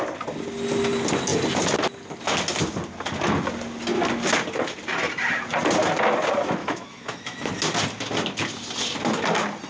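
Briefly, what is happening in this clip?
Garbage truck's packer blade crushing old wooden wardrobe panels in the hopper: a continuous run of cracking, splintering, knocking and scraping wood, with a low steady hum that comes and goes underneath.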